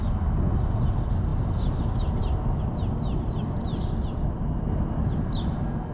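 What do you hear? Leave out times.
A car driving along town streets: a steady low rumble of road and engine noise.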